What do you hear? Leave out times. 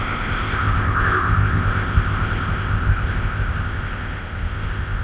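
Steady rush of wind buffeting the microphone and water hissing under a kiteboard riding across choppy water, with a low rumble beneath.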